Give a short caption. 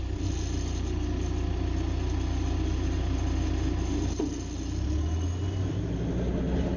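John Deere 450J crawler dozer's diesel engine running steadily while the machine is worked. Its pitch drops and climbs several times.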